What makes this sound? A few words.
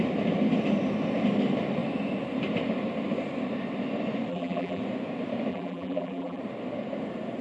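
train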